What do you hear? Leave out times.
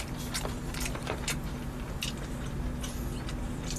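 A man chewing food close to the microphone.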